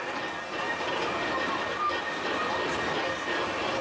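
Severn Lamb park train running along its track, heard from an open-sided passenger carriage: a steady running noise of wheels on the rails.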